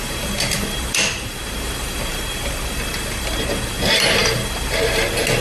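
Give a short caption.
Scattered metallic clicks and clinks of a cylinder hone being handled and fitted into an engine cylinder bore, with its drive rod tapped against the work, over a faint steady hum.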